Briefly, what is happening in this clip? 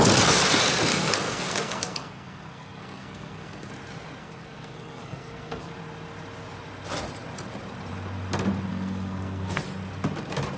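Heil split-body rear-loader garbage truck.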